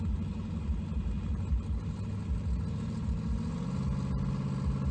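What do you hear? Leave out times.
Engine of a 1500-horsepower Chevrolet S10 street truck, heard from inside the cab: it idles.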